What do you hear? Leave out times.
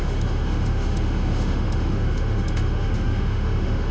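Truck engine idling steadily with a low rumble, while a few faint clicks come from the work on the turn signal switch wiring.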